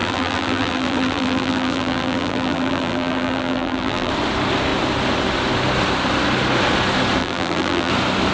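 Honda 50 hp four-stroke outboard running steadily with the RIB up on the plane, under a steady rush of water and wind.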